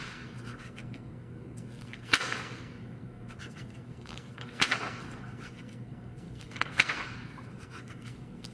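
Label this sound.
page turning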